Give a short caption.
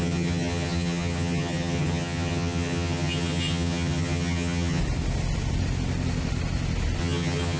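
Steady low road-and-traffic rumble heard from the open bed of a moving pickup truck, with city vehicles passing.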